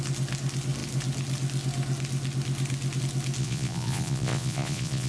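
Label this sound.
motor hum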